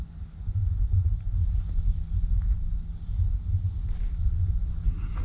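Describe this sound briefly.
Low, fluctuating rumble of wind on the microphone, with a steady high buzz of cicadas behind it.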